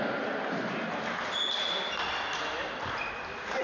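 Table tennis balls striking tables and bats in a sports hall: sharp clicks with short, high ringing pings a couple of times in the middle, and a louder knock near the end, over background chatter echoing in the hall.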